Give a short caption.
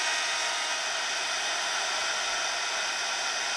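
Small handheld heat gun running steadily: a constant blowing rush of fan and air with a faint steady whine. It is heating a battery's temperature probe.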